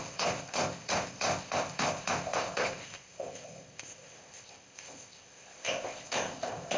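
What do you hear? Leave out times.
Hammers driving nails into metal roof sheets over wooden battens: a few single blows.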